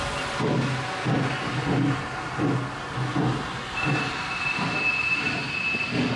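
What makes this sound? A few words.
steam train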